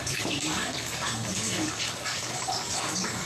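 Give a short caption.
Soy-sauce pork steak sauce simmering in a wok while a metal ladle stirs and scoops through it.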